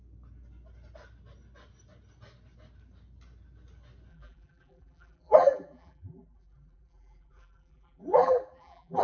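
Beagle barking three times: one bark about five and a half seconds in, then two in quick succession near the end.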